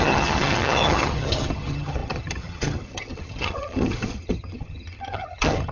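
Loud noise at the start dying away over the first two seconds, then a few light knocks and a car door slammed shut near the end.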